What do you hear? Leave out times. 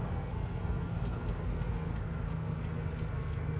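Subaru WRX STI's turbocharged flat-four engine running at a steady, even pitch as the car cruises, heard from inside the cabin as a low drone with road noise.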